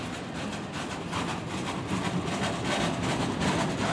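Freight train boxcars rolling past close by: a steady rumble of steel wheels on rail with a rapid run of clicks, growing a little louder about two seconds in.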